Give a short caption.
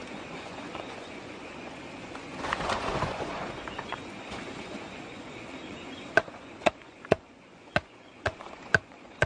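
Wooden stick pounding dry clay lumps on a leaf to crush them to grit.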